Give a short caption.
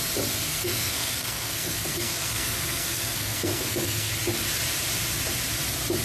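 Chopped garlic and onion sizzling in oil in a nonstick wok, with a spatula knocking and scraping against the pan.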